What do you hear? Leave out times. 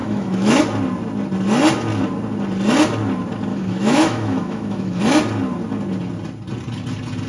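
Rover SD1 3500's 3.5-litre V8 idling steadily.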